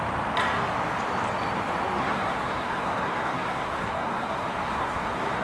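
Steady outdoor background hiss with one sharp click under half a second in.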